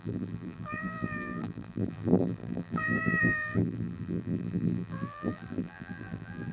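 Grey tabby cat meowing three times, the third call fainter and longer than the first two, over low rustling and handling noise.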